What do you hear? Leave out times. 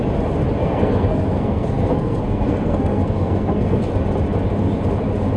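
Passenger ferry's engines running under way, heard inside the passenger cabin: a loud, steady low drone with a constant hum.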